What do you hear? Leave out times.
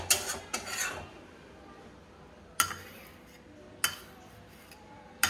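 Metal spoon scraping and clinking against a cooking pan.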